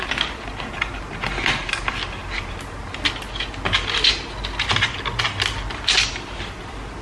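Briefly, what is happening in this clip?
Irregular small clicks, taps and crinkly rustles of hands working inside an opened ThinkPad T430 laptop, handling its thin cables and plastic and foil parts.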